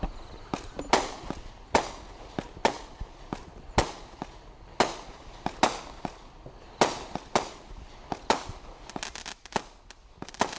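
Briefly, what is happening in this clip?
A 200-gram consumer firework cake firing its 35 shots in quick succession.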